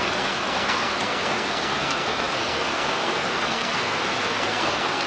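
Steady rain falling, an even hiss with no separate drops or breaks.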